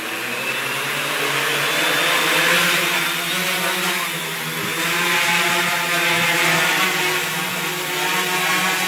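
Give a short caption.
Quadcopter's electric motors and propellers spinning at idle.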